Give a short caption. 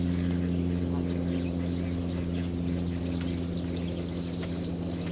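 Sandhill crane colt peeping.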